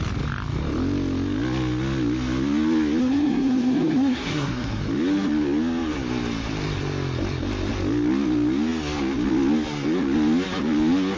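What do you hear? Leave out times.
GasGas 450 motocross bike's race-built four-stroke single-cylinder engine under hard riding, repeatedly revving up and falling off, with short throttle chops and gear changes.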